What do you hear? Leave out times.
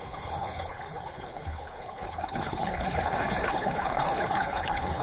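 Scuba diver breathing through a regulator underwater.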